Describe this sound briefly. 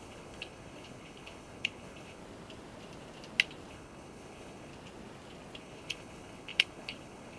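Underwater ambience.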